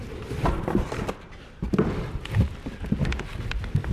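Cardboard box and plastic-wrapped packing being handled and rummaged through: irregular rustling with scattered light knocks.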